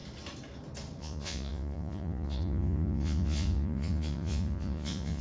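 Small clicks and handling noise as plastic drive-tray rails are pressed back onto the sides of a 3.5-inch hard drive. A low hum swells in the middle and fades near the end.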